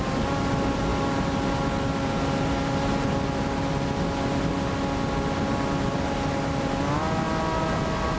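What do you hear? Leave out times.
Electric motor and propeller of a TBS Caipirinha flying wing, heard from the onboard camera: a steady whine over the rush of wind on the microphone.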